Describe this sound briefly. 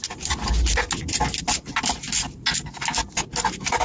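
Hand-tool work on an engine block: gloves being pulled on, scraping and clicking.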